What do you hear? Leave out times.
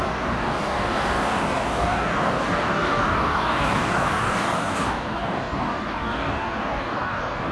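Boeing 747-8 Freighter's four GEnx-2B turbofans at climb power, a loud steady jet roar with a faint whine.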